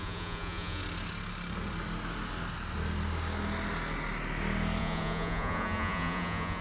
佳德, 牡丹鄉 Mudan Township - Night mountains
Night mountains, Traffic sound, Insect noise, Bird call